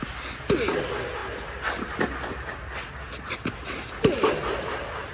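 Tennis ball struck back and forth with rackets in a rally: about five sharp pops of racket hits and ball bounces, each echoing in the large fabric dome hall.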